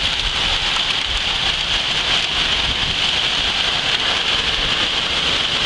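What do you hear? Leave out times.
Heavy rain pouring down in a storm, a dense steady hiss, with low rumbles swelling and fading several times.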